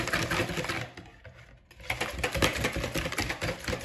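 Wire whisk beating raw eggs in a plastic mixing bowl: a fast rattling clatter of the wires against the bowl, breaking off for about a second and then starting again.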